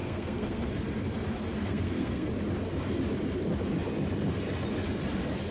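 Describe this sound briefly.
Cars of a BNSF coal train rolling past close by: a steady heavy rumble of steel wheels on rail.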